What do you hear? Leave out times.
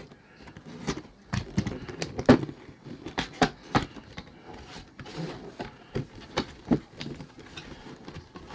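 Hands opening a sealed cardboard box: irregular scrapes, clicks and rustles of cardboard.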